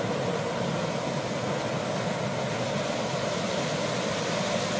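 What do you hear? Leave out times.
Combine harvester running as it harvests dry corn, a steady engine and machinery drone that grows louder as it comes closer, with the tractor pulling the grain cart running alongside.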